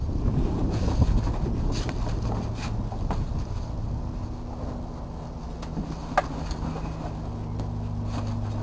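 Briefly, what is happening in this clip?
Motorboat engine idling steadily with a low hum, with a few sharp knocks and clicks from the canopy frame and fittings being handled on board.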